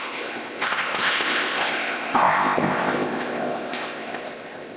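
Ice hockey shots and skating in an echoing indoor rink: two sharp cracks of stick and puck, about a second in and again midway, each trailing off in a long rushing hiss, with skate blades scraping the ice.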